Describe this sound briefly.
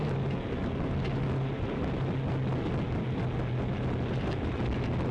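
Outboard engines of an RNLI rigid inflatable lifeboat running at speed through choppy water, under a dense rush of wind, spray and hull slap, with a few sharp knocks.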